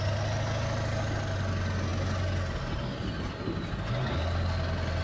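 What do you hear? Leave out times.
4x4 pickup truck's engine heard from inside the cab, running at low speed in four-wheel drive on a soft, bumpy sand track.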